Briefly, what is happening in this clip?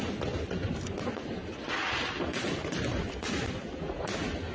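Aerial firework shells bursting in quick succession: a dense run of bangs over a continuous low rumble of booms.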